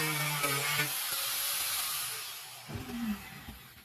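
Handheld angle grinder cutting a curved line through plywood. It winds down after being switched off, its whine falling away about two and a half seconds in, followed by a short knock near the end.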